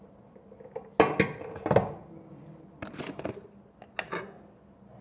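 Kitchenware handled on a countertop: a sharp knock about a second in followed by a short clatter, another few clinks about three seconds in, and a single click just after four seconds.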